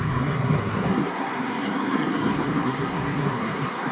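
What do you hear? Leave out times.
A vehicle driving past.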